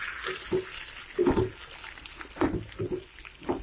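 Stuffed brinjal curry simmering in a pan of oil and masala gravy with a little water in it: a bubbling, sizzling hiss with irregular pops and clicks.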